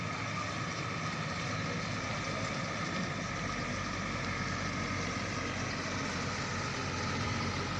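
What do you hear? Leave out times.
Diesel tractor unit of a container truck running as it manoeuvres to couple to a container trailer.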